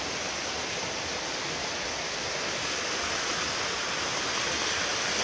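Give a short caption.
Small mountain stream rushing over rocks and fallen logs.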